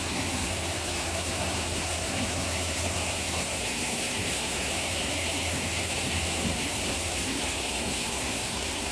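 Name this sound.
machinery hum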